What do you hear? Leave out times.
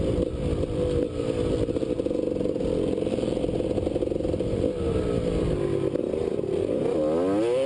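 Dirt bike engine running under way on the trail, heard from the bike's onboard camera. It holds a fairly steady pitch.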